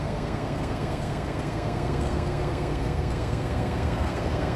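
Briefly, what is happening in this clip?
Onboard sound of a Scania K360UA articulated bus under way, heard from inside the cabin: its diesel engine droning steadily under road and tyre noise. The engine note grows louder and eases off several times.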